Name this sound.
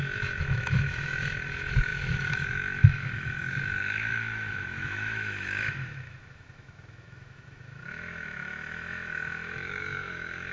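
motorcycle engine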